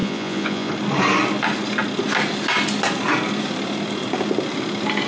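Metal dish gripper clanking against a cast iron gratin dish as it is lifted off a toaster oven's wire rack and set onto a wooden base. The clicks and clanks come in a short cluster in the first half, the loudest near the middle, over a steady low hum.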